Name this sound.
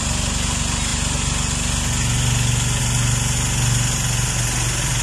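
engine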